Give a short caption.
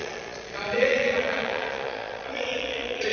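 Several men talking and calling out to each other on a badminton court between rallies.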